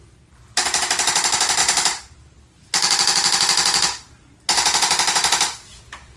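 Handheld electric percussion adjusting instrument pressed against a man's back, firing three bursts of rapid rattling taps, each about a second long with short pauses between them.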